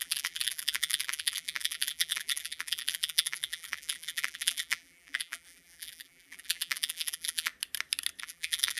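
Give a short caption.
Typing on a CherryB NEO87 mechanical keyboard with stock pre-lubed Owlab Neon switches, lubed TX stabilizers, no case foam and JTK keycaps: a few single clacks.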